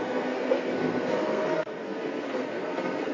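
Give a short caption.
Open safari vehicle's engine running steadily as it drives slowly off-road through bush.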